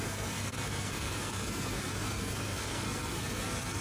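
Steady industrial machinery noise of a boiler plant: an even rushing hiss over a constant low hum.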